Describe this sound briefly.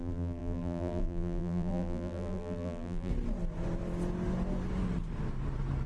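Honda Civic Type R FN2's 2.0-litre K20 four-cylinder through a Milltek resonated cat-back exhaust, heard from inside the cabin while driving.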